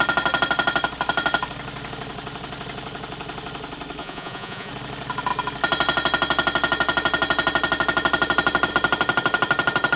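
Homemade thermoacoustic hot-air engine running, its mechanism making a rapid, even clatter of many strikes a second. It softens about a second in and turns loud again about five seconds in.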